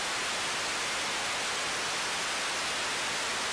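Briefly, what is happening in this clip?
Loud, steady static hiss like white noise, even and unbroken throughout, brightest in the upper-middle range.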